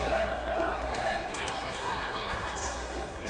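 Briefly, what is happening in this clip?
Sound of a cloth dodgeball game: indistinct calling and chatter of players and spectators over scattered thuds of balls hitting the wooden floor and players.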